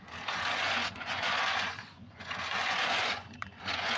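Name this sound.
RC car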